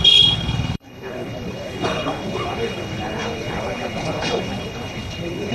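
Motorcycle engine running with its horn beeping twice in quick succession, then an abrupt cut to the murmur of indistinct voices in the street.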